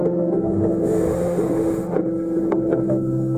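Underwater sound during hull cleaning: a steady low hum with scattered sharp clicks of scraping on the boat's running gear. About half a second in comes a rush of diver's exhaled bubbles that lasts about a second.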